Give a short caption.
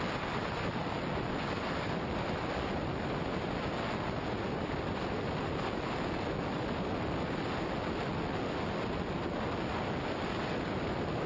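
Loud, steady wind rush on the microphone of a camera riding on a moving KTM 690 Duke R motorcycle on a gravel road, with the bike's running noise mixed into it.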